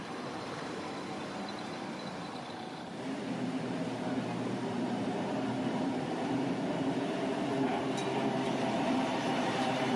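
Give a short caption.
Street tram passing on city street track amid traffic noise.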